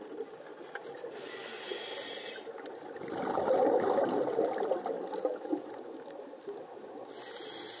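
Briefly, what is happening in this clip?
Scuba diver breathing through a regulator underwater: a short hiss on each inhale.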